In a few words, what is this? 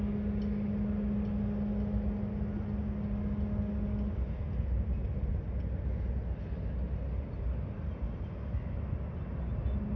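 ambience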